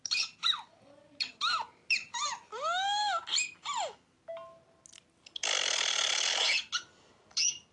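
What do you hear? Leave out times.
Voice messages playing back on a phone, full of short, high squeaky calls that rise and fall in pitch.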